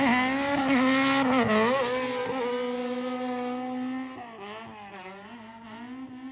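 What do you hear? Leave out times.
Drift car's engine revving hard on and off the throttle through a drift.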